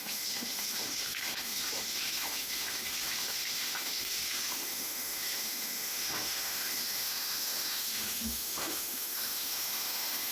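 Water running steadily from a handheld shower head into a bathtub, with irregular small splashes and lapping as an Alaskan malamute drinks from the stream.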